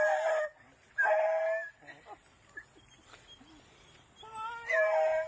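A hound-type dog howling, four drawn-out calls of steady pitch with a few faint whines between them, in excited greeting as it is hugged.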